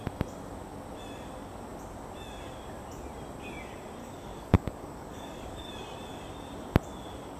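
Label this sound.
birds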